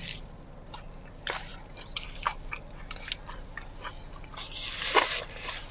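Paper and plastic wrappings crinkling and rustling as a wrapped chicken shawarma is handled, in scattered crackles with a denser burst and one sharper crackle about four and a half seconds in.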